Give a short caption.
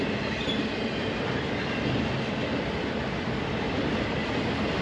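Freight cars rolling past on steel rails: a steady, loud rumble of wheels on track, with a faint high wheel squeal coming and going.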